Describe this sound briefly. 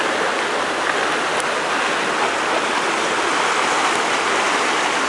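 The flooded Weiße Elster river rushing, a steady, even rush of fast-moving floodwater.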